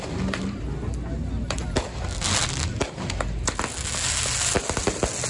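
Aerial fireworks going off: a rapid string of sharp bangs and crackling pops, with a hissing rush about halfway through as rockets go up.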